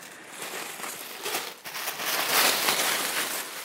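Tissue paper rustling faintly as a sheet is picked up and handled, getting louder about halfway through.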